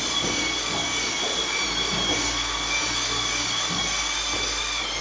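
Handheld electric drill with a paddle mixer running steadily with a high whine, stirring a tub of building mix.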